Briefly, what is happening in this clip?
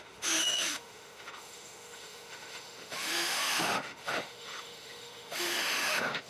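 Cordless drill-driver driving self-tapping screws into a thin wooden strip, in four short runs.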